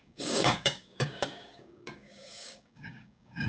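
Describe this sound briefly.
Metal cutlery clinking and scraping against ceramic plates and bowls during a meal.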